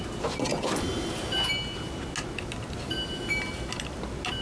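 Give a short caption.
Small metal objects clinking and knocking together.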